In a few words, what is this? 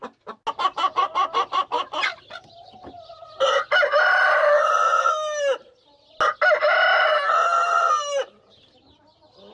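rooster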